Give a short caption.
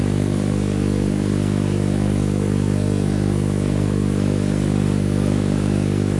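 Steady low drone of a helicopter's engine and rotor, heard from the aircraft, unchanging in pitch and level, with a faint regular pulsing underneath.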